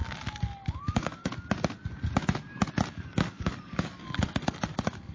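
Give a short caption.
Fireworks display: a rapid, continuous string of bangs and crackles as shells and comets are fired and burst in quick succession.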